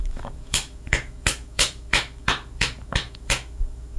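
A low bump at the start, then a run of about nine sharp clicks, evenly spaced about three a second.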